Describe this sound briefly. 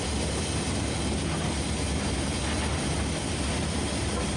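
Inside the cab of Southern 4501, a 2-8-0 steam locomotive, under way: a loud, steady din of the running locomotive, wheels, running gear and steam, with a few faint clicks.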